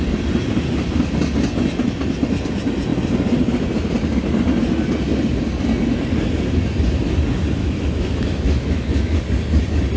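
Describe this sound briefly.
Freight train cars rolling past close by: a steady, loud rumble of steel wheels on the rails.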